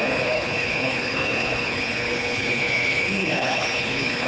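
Small electric R/C helicopter in flight: a steady high motor whine over the hum of the spinning rotors, the pitch dipping and rising briefly about three seconds in.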